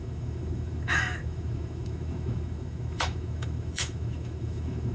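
Two sharp hand claps about a second apart, the second louder, over a steady low room hum, with a short breathy sound about a second in.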